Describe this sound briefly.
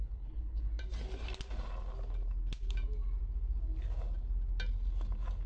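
Peanuts being stirred in a pan with a wooden spatula, rattling and scraping against the pan with many scattered sharp clicks, over a steady low hum. The peanuts are nearly done roasting, their skins darkening.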